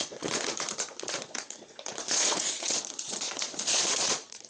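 Kettle Brand potato chip bag crinkling and crackling as it is pulled open by hand, loudest about halfway through and again near the end.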